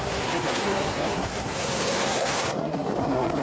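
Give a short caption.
Wind buffeting the microphone over the rush of sea water breaking and spraying past a moving boat's hull.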